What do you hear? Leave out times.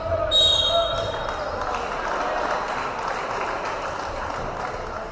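Basketball bouncing on a hardwood gym floor during a game, the dribbles coming in runs of low thumps. Crowd chatter carries through the gym, with a few short, sharp high sounds.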